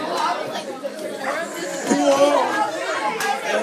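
Teenagers laughing and chattering together, several voices overlapping.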